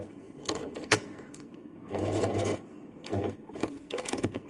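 Electric sewing machine stitching in short stop-and-start runs, a few stitches at a time, while fabric is guided around a curve. Between runs there are scattered clicks of the work and pins being handled.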